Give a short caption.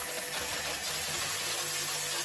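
Small electric high-pressure washer pump running with the hiss of its water jet spraying an air conditioner's outdoor condenser unit.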